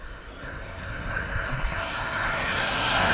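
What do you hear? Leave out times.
Twin-engine jet airliner with its landing gear down passing low overhead.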